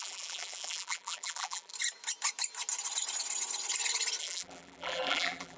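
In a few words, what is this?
belt sander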